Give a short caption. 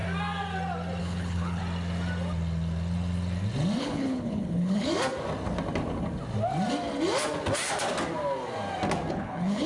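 Lamborghini Aventador's V12 with an IPE exhaust idling steadily.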